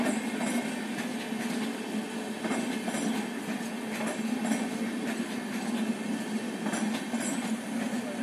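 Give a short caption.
Indian Railways LHB sleeper coaches rolling past on the rails: a steady rumble of wheels and running gear, with scattered clicks as the wheels cross rail joints.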